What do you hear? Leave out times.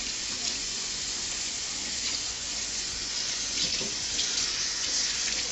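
Kitchen faucet running steadily, the water splashing over hair being rinsed and into a stainless steel sink, with small irregular splashes as the hands work the wet hair.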